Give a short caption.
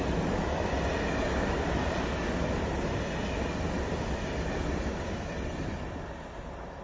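Freight train of covered hopper wagons rolling past at close range, wheels rumbling and rattling on the rails.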